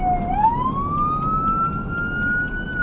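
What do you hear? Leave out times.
Emergency vehicle siren in a slow wail.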